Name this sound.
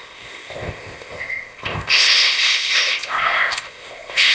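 sniffing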